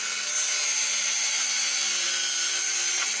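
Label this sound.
circular saw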